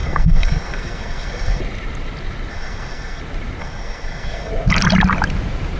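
Muffled underwater water noise around a submerged camera, with a low thump about half a second in, then a splash about five seconds in as the camera breaks the surface.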